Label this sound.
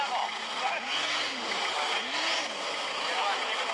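car engine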